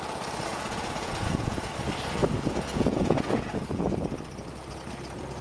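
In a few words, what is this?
lawn tractor engine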